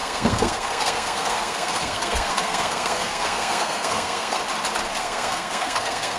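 18V cordless drill spinning a sanding disc on a backing pad against the edge of an alloy wheel rim, making a steady sanding noise as it grinds down kerb damage.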